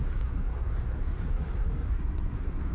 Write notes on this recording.
dry leaf, slowly sliding with night winds ...